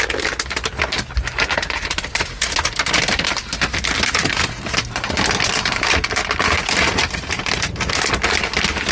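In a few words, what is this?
plastic bag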